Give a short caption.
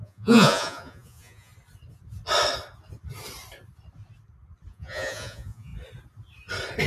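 A man breathing hard from exertion mid-workout.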